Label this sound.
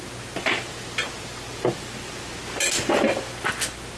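handling noise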